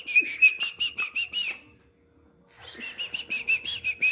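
Cockatiel warbling: two bouts of quick, wavering chirps held at about the same pitch, mixed with short clicks, with a pause of about a second between them.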